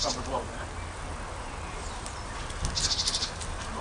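A brief whine from a Central Asian Shepherd (alabai) puppy near the start, over a quiet garden background. Two short, fast, high-pitched trills come once at the start and again about three seconds in.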